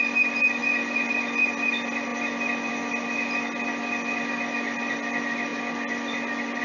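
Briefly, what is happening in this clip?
Frisell metal lathe running with a steady motor hum while a tool cuts off a length of metal tube.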